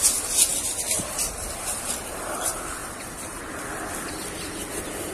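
Light rustling and quick clicks of movement through grass in the first couple of seconds, then a faint, even outdoor background.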